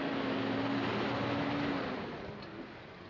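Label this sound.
truck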